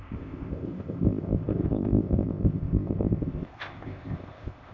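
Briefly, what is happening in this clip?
Wind buffeting the microphone.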